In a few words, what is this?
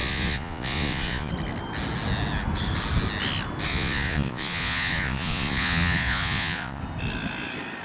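bird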